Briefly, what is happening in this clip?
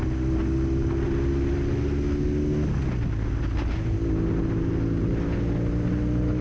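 BMW R nineT's boxer twin with an Akrapovic full exhaust, heard from the rider's seat while cruising.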